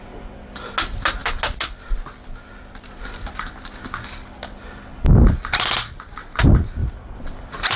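Airsoft gunfire: a quick string of about six sharp shots about a second in, two heavy thumps around five and seven seconds, and a short rapid full-auto burst near the end.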